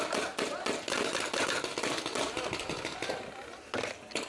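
Paintball marker fire: a rapid string of sharp pops, densest over the first two and a half seconds, thinning out, then a few more near the end.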